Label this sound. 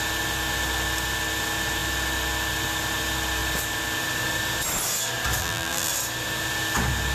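machine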